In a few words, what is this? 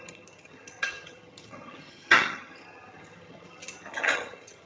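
spoon and pan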